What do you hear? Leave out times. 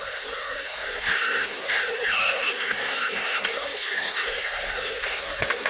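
Handheld trim router running at high speed, cutting a groove along a wooden chair leg: a thin, high whine that wavers in pitch as the bit bites.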